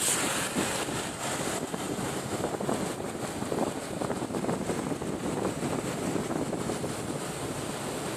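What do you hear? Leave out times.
Steady rush of wind and road noise from riding a motorcycle at speed, with wind buffeting the microphone.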